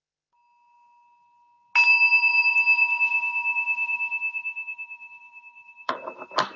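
A bell struck once about two seconds in, ringing with a steady pulsing as it slowly fades; it signals the end of the timed free-writing period. Two sharp knocks come near the end while it is still ringing.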